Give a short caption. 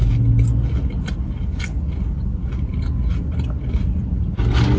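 Close-up chewing and wet mouth clicks of someone eating sauce-dipped cheese fries, over a steady low hum of the car interior.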